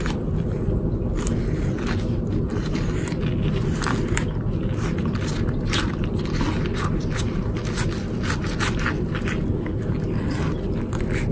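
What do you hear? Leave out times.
A knife cutting a rock bass fillet, making scattered small crunches and scrapes as the blade works along the bones and against a plastic cutting board, over a steady low background hum.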